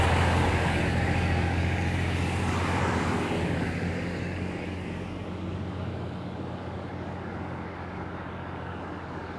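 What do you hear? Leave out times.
A car driving past close by.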